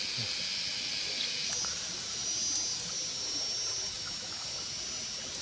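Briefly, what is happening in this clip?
A steady high-pitched drone of insects in the woods, with a few faint crackles from a small stick campfire.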